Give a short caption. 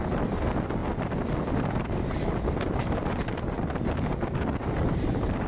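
Wind buffeting the microphone of a phone held out of a moving train, over the steady noise of the train running on the rails, with many small clicks in it.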